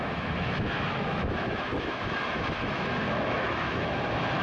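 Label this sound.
jet airliner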